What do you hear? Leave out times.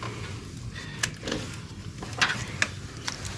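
Scattered light clicks and knocks of hands working the upper radiator hose and its clamp off a 1999 Jeep Grand Cherokee's engine, over a low steady hum.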